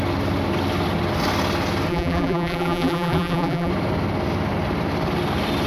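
Steady engine drone and road noise heard from inside a moving vehicle, low and even throughout.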